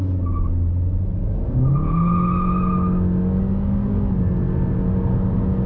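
Tuned 1.5-litre turbo four-cylinder of a Honda Civic Touring with CVT under full-throttle acceleration from a standstill. The engine note steps up in pitch about one and a half seconds in and then holds steady as the CVT keeps the revs constant, with a brief higher whine or squeal just after.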